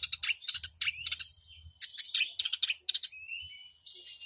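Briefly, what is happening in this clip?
Oriental magpie-robin singing.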